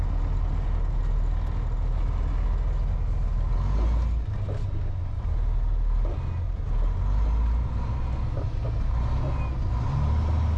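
Semi truck's diesel engine heard from inside the cab while the truck is driven slowly, a steady low drone that steps in pitch several times as the manual gearbox is shifted, with a few light knocks in the middle.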